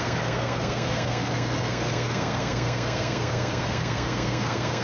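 Steady equipment noise in a bourbon distillery's fermenting room: an even hiss with a steady low hum underneath.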